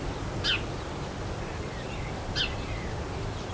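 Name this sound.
robin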